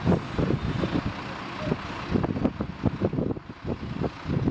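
Aircraft engines running on the ground under heavy, gusty wind buffeting on the microphone, which makes the loudest uneven rumble. A high turbine whine fades out about a second in.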